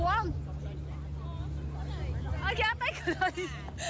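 Outdoor ambience of people's voices, with short bursts of talk near the start and again late on, over a steady low rumble.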